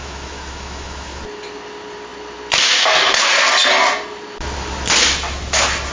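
A homemade spark-ignited combustion dart gun, fuelled with Static Guard spray, fires with a sharp crack almost three seconds in, followed by a noisy rattle. After a cut, two more sharp cracks follow.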